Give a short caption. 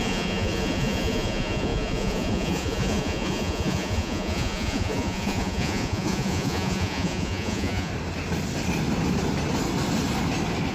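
Manifest freight train's cars rolling past.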